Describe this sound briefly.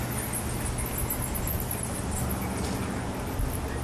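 Roosting bats giving high-pitched squeaking chatter on and off, over a steady low hum.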